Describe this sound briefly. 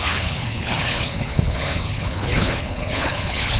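Align T-Rex 250 electric RC helicopter in flight.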